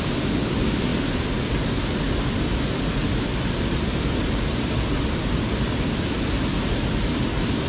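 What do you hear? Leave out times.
Steady, even rushing of flowing water on a small river.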